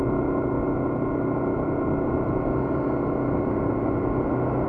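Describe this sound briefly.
Yamaha MT-series motorcycle engine running steadily at constant revs while cruising, heard from on the bike, with wind rumbling on the microphone.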